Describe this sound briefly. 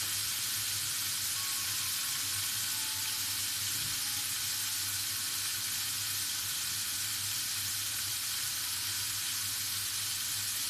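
Marinated chicken pieces sizzling in a very hot frying pan: a steady frying hiss that slowly eases off.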